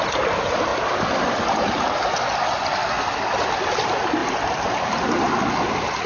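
Shallow woodland stream running over gravel and stones: a steady trickling rush of water. A few sharp clicks start just before the end.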